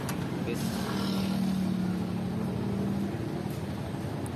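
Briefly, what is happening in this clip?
Steady road-traffic noise.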